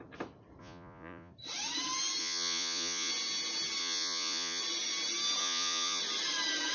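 Power drill driving a screw into a wooden board. A few light handling clicks, then a steady motor whine from about one and a half seconds in that dips briefly near the end and rises in pitch as the drill speeds up.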